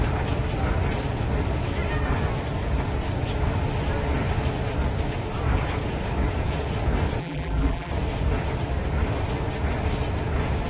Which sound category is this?
Soundscapes > Urban